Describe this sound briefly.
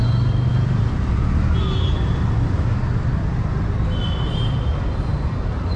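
Busy city street traffic: a steady rumble of passing vehicles, with brief high-pitched tones cutting through now and then.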